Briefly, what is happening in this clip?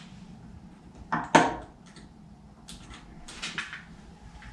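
Short sharp clicks and knocks of small metal hardware being handled as a bolt and spacer are fitted through a steering damper's mounting bracket.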